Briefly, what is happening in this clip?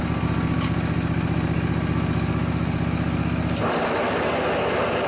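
John Deere LA145 riding mower's Briggs & Stratton twin engine running with the blades engaged, the deck making a loud noise from worn deck spindle bearings. The engine speed is changed several times.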